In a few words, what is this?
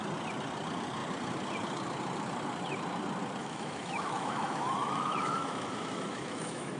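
police siren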